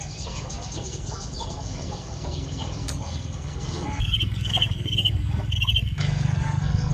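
Outdoor ambience of small birds chirping, over a steady low hum. About three and a half seconds in, a high, rapidly pulsed trill sounds four times in quick succession.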